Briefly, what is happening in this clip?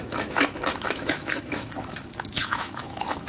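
Close-miked chewing of a fresh rice-paper shrimp spring roll with lettuce and herbs.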